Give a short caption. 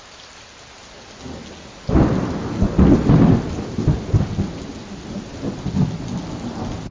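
Steady rain with heavy, irregular rolls of thunder. After a sudden cut comes duller rain heard from inside a car.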